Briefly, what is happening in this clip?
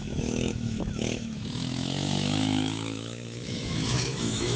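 Small off-road motorcycle engines of children's pit bikes and a mini motocross bike running and revving, their pitch rising and falling as the throttle is opened and closed.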